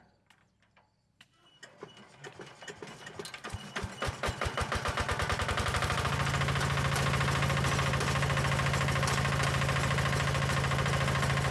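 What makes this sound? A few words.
tractor engine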